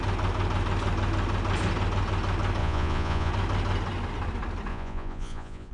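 Ford 3000 tractor's three-cylinder diesel engine idling steadily, then being shut off about four seconds in, running down and quietening near the end.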